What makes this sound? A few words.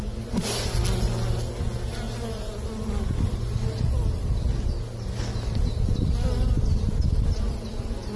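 honeybees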